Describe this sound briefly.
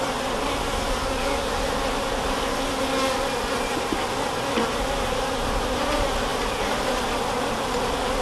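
Honeybees buzzing in a steady, continuous hum from an open hive of a colony under inspection.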